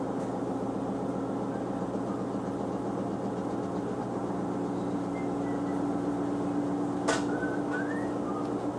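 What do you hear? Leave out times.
Front-loading washing machine running, a steady motor hum whose pitch shifts slowly, with three sharp knocks.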